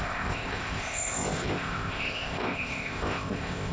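A bedsheet being unfolded and shaken out, the cloth rustling and giving a few short whooshing flaps, the loudest about one and a half and two and a half seconds in. A steady low hum runs underneath.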